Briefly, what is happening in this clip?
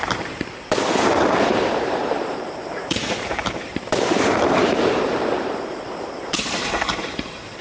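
Golden Tiger Hot 5 Dum Dum 5-shot roman candles firing shot after shot.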